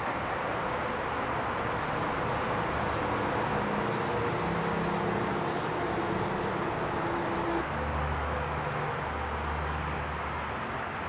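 Running equipment of a microturbine combined cooling, heating and power plant: a loud, steady mechanical whirr with hums underneath that shift about two-thirds of the way through.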